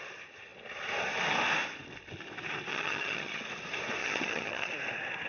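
Skis scraping and hissing on hard-packed snow as a skier carves turns close by, loudest about a second in.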